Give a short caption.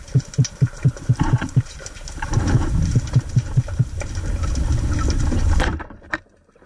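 Underwater sound picked up by a camera mounted on a speargun.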